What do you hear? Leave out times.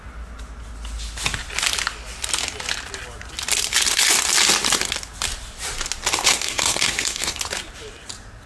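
Topps Tribute baseball card packs being torn open and their wrappers crinkled, in four loud crackling bursts, with quieter rustling of cards being handled in between.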